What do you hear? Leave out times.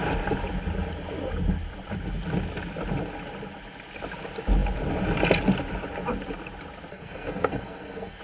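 Breaking surf and water splashing against a kayak's hull as it is paddled out through the waves, rising and falling with each wave.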